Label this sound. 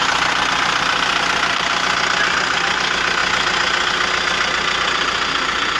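tractor engine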